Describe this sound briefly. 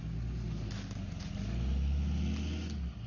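Cummins straight-six turbodiesel of a lifted Dodge Ram pickup, revving up and down over and over as the truck works its way through deep mud ruts.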